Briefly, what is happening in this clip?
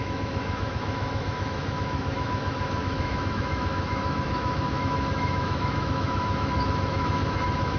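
VIA Rail GE P42DC diesel locomotive and its passenger coaches running slowly into the station, the engine and wheel rumble growing steadily louder as it nears.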